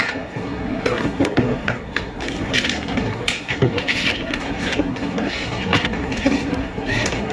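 Plastic vitamin bottles handled on a stone countertop: caps clicking and twisting, bottles knocking down on the counter, and pills and gummies rattling inside, in a string of sharp clicks and short rattles.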